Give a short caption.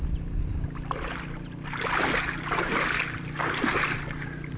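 Muddy water sloshing and swishing in short bursts as a person wades through a shallow flooded ditch, hauling a fishing net line, over a steady low hum.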